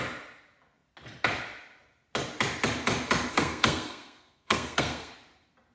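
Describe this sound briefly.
Steel hammer striking a punch to drive the cast-aluminum casing off a leaf blower's electric motor. A few separate blows come first.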